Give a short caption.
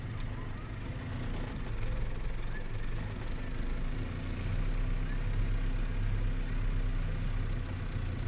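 Engine and road noise heard inside a marshrutka minibus moving slowly in traffic.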